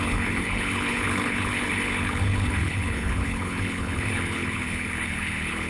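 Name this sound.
ATV engine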